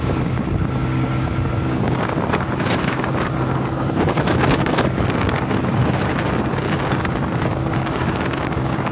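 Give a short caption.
Motorcycle engine running steadily while riding at speed, with heavy wind buffeting on the phone's microphone.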